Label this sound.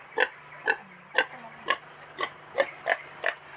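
pig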